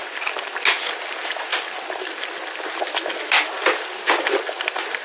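Kitchen sounds as food is prepared by hand: a steady hiss with a few sharp knocks and clicks, the loudest about a second in and about three and a half seconds in.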